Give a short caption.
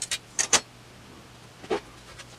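Sharp clicks and metallic clinks from handling a rule and a metal Lazy Susan bearing plate on a plywood box top.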